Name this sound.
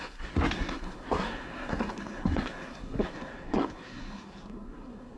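footsteps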